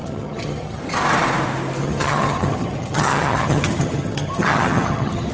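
A horse cantering on the sand footing of an indoor arena, its hooves thudding and scuffing in a steady rhythm of about one beat a second.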